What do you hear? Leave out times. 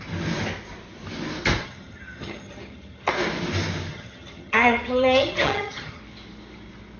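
Indistinct voice fragments mixed with kitchen handling noise.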